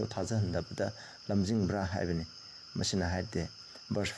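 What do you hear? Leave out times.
A man speaking in short phrases with brief pauses, over a steady high-pitched trill that runs on without a break.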